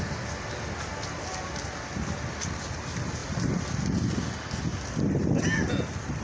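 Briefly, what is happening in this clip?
Wind buffeting the microphone as a low rumble that comes and goes in gusts, with voices of people around.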